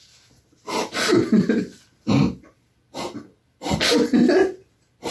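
Two men laughing in short, breathy bursts that start about half a second in, with the loudest around three and a half seconds in.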